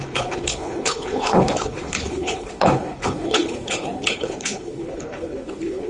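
Eating by hand: fingers squishing and mixing rice and curry on a plate, and wet chewing with many short mouth clicks, one sharper smack about two and a half seconds in.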